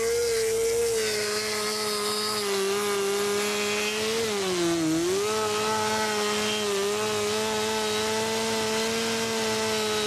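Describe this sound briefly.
Stihl MS 362 two-stroke chainsaw held at full throttle, cutting through stacked sawmill slabs to buck firewood. The engine note holds steady in the cut.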